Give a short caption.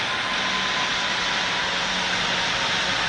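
Bombardier Global 6000's rear-mounted Rolls-Royce BR710 turbofan jet engines running steadily at idle while the jet stands parked.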